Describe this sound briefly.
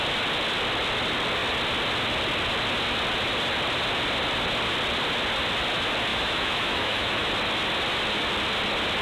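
Loud, even rush of wind over a wing-mounted camera on a radio-controlled Yak 54 model aircraft in flight, with the model's engine and propeller as a faint steady drone underneath.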